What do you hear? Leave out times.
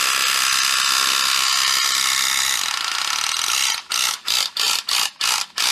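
Hitachi CR 10DL 10.8 V cordless mini reciprocating saw running with no load, its motor and blade drive making a loud, steady whir.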